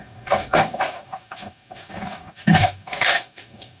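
A handful of light clicks and taps from fingers handling cables and small parts inside an opened iMac, with a louder pair near the end.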